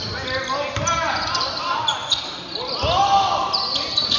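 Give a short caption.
A basketball being dribbled on a hardwood gym floor, short repeated bounces, with players and spectators shouting throughout.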